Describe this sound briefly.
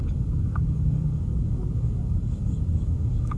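Steady low rumble throughout.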